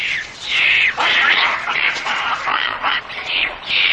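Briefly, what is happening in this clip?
Rhesus macaques screaming.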